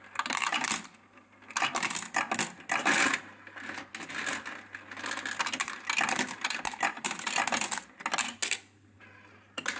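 VEVOR electric Euro coin sorter and counter running, coins clattering through it and dropping into the denomination tubes in uneven bursts over the motor's steady low hum. The clatter thins out about eight and a half seconds in as the last coins are sorted, leaving the hum and a few stray clicks.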